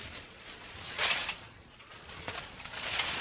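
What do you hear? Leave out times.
Maize plants being bent over by hand.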